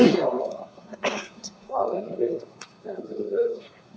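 A man's voice speaking in short phrases with pauses between them.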